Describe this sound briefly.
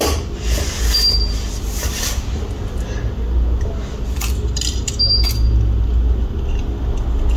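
Scattered small clicks and taps of hand tools working on a smartphone's parts during disassembly, a few with a brief high metallic ring, over a steady low hum.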